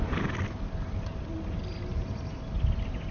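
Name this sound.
horse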